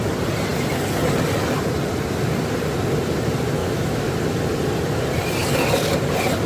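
Steady rushing of river rapids.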